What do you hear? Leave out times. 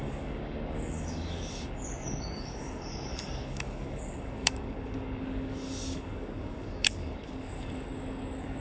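Small birds chirping now and then over a low mechanical drone and a steady background rumble.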